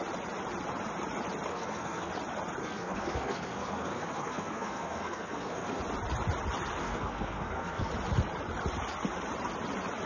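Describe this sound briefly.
Muddy floodwater rushing in a swollen river. It starts as a deep, rumbling rush.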